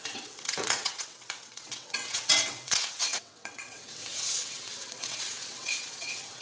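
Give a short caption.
Steel spoon stirring and scraping grated coconut around a stainless steel kadai, with irregular scrapes and clinks of metal on metal, one especially sharp, over a light sizzle of the ghee. The coconut is being roasted in ghee to drive off its moisture.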